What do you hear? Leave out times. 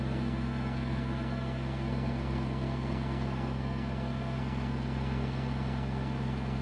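Kubota BX23S compact tractor's three-cylinder diesel running steadily while its backhoe digs the trench, with a fainter whine coming and going over the engine. The bucket scrapes and crunches through dirt and shale.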